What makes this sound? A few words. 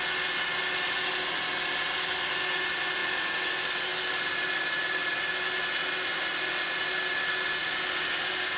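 lathe spindle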